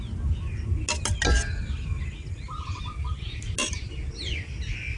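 Duck eggs cracked on the rim of a stainless steel bowl and dropped into flour: a quick cluster of sharp clicking taps about a second in and another single tap near four seconds. Birds chirp in the background.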